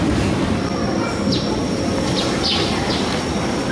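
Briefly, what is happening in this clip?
Outdoor ambience of short, high chirps, about eight scattered through, over a low steady hum.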